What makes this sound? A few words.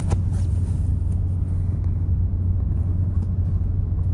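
sleeping bag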